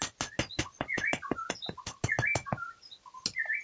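White-rumped shama (murai batu) calling: a rapid run of sharp clicks, about five or six a second, mixed with short whistled notes. The run stops about two and a half seconds in, and one more click and note follow near the end.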